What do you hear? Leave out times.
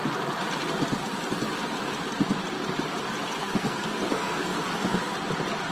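Five-inch gauge coal-fired miniature steam train (a Polly 6 locomotive with its riding car) running along the track: a steady rush of running noise with frequent irregular clicks and knocks from the wheels on the rails.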